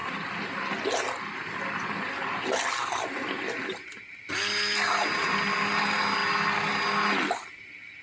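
Electric stick blender beating raw eggs in a bowl: the motor runs with a wet churning sound, stops briefly about three and a half seconds in, then runs again with a steady whine and cuts off about a second before the end.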